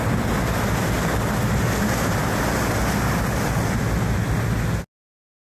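Steady rush of sea surf and wind, with low rumbling wind noise on the microphone; it cuts off abruptly to dead silence about five seconds in.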